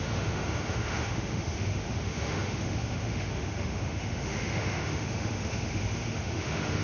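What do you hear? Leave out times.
Steady street traffic and roadworks noise.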